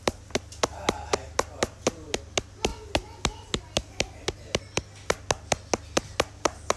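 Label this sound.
tapping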